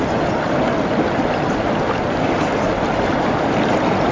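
River water flowing over a rocky bed: a steady, continuous rush of water.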